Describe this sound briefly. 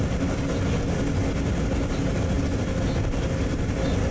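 Freight train locomotive running at speed, heard from the cab: a steady rumble of wheels on track under a constant hum from the locomotive.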